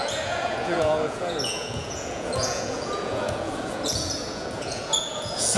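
A basketball being dribbled on a hardwood gym court, with short high sneaker squeaks several times as players move.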